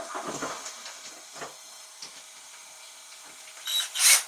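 Light handling clicks and taps on a fuel gauge sender unit, then near the end a cordless drill-driver run in two short bursts on the screws of the sender's flange on a plastic diesel tank.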